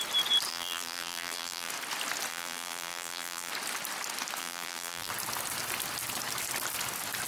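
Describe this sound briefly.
Steady rain falling, a dense even hiss sprinkled with the ticks of single drops.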